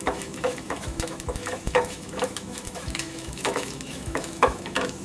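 Whole spices (mustard seeds, urad dal, dried red chillies and cumin) sizzling in hot sesame oil in a kadai for a tempering, with scattered crackles and a wooden spatula stirring and scraping across the pan.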